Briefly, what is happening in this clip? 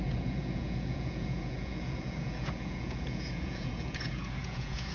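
Goodman gas furnace starting up after a few clicks and knocks.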